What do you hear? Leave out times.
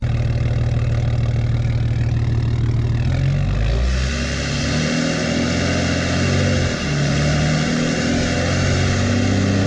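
BMW F30 330d's 3.0-litre straight-six turbodiesel running through a straight-piped exhaust while the car is driven, its revs climbing and dropping back in steps.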